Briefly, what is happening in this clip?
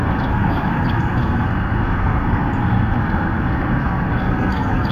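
Steady outdoor hiss on a tree-top nest camera's microphone.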